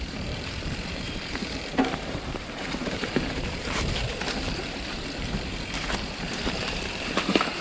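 Mountain bike rolling over a rough dirt trail: a steady rumble of tyres and wind on the microphone, with scattered knocks and rattles from the bike over bumps.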